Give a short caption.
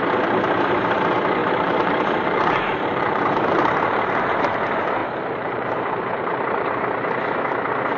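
Diesel engine of a 10-ton truck idling close by, loud and steady, with a few brief clicks.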